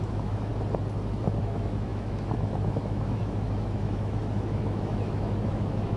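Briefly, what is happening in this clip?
Steady low rumble of wind and outdoor background noise on the camera microphone, with a few faint scattered ticks.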